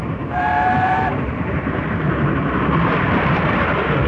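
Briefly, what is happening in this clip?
Streamlined LNER A4 steam locomotive and its express coaches passing at speed.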